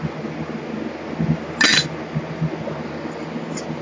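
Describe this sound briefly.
Laboratory glassware clinking a handful of times, sharp single clicks spread out over a steady low hum, as a glass separatory funnel and beaker are handled.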